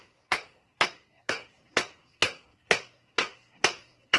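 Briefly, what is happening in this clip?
Blacksmith's hand hammer striking a chainsaw bar being forged into a knife blade on a small post anvil.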